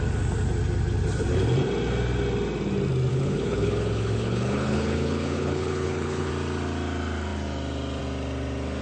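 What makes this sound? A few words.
boat engine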